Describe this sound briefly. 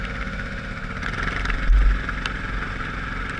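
Off-road vehicle engine running while riding across sand, with wind buffeting the microphone throughout.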